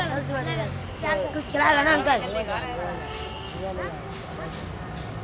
Park St, Park Street area, Kolkata, West Bengal, Inde - Park Street Calcutta
Calcutta - Park Street
Instantané sonore de la rue.
West Bengal, India